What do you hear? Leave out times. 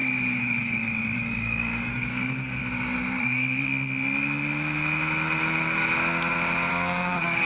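YCF 125cc single-cylinder four-stroke pit bike engine heard from on board at speed, its note rising and falling over and over as the throttle opens and closes through the corners, with a few abrupt jumps in pitch. A steady high-pitched whine runs alongside it.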